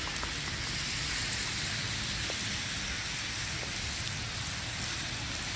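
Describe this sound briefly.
Steady outdoor ambience during a snowfall: an even hiss with a low rumble underneath and a few faint ticks.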